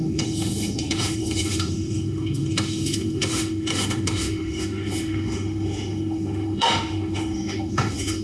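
Soft scraping and light clicking of fingers and a ceramic plate as garnish is brushed off it onto rice in a metal pot, with one sharper clink about six and a half seconds in. A steady low hum runs underneath.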